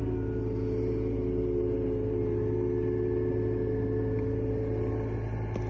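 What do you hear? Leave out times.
John Deere mini excavator's diesel engine running as the machine tracks backward.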